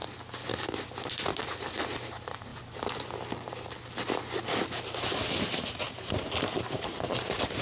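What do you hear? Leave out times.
Rustling and crinkling of a denim bag and its waterproof canvas lining as they are handled and pushed into place, with scattered small clicks and knocks.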